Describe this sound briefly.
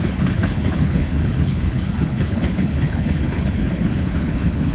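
Freight cars of a passing train rolling by at close range: a steady rumble of steel wheels on rail, with light clicking as the wheels cross rail joints.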